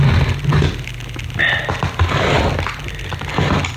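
A box cutter slitting the side of a cardboard shipping box: rasping scrapes of the blade through the cardboard between several light knocks and taps of the box being handled.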